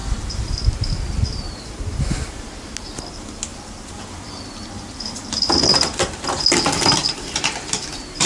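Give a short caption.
Close rustling and scratching from a Maine Coon kitten playing against a carpet-covered cat tree.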